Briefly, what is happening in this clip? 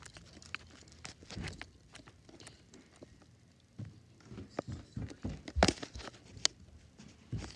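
Handling noise of a phone: its microphone rubbing and knocking against clothing, giving scattered rustles, crinkles and sharp clicks.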